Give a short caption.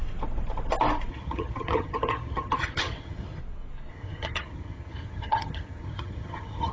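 Hand-work noises from fitting a toggle switch and its wiring into a steel electrical box.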